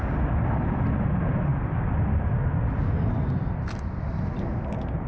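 Steady low outdoor rumble with no distinct source, and a few faint light clicks about three and a half seconds in as a plastic packet of fishing hooks is handled.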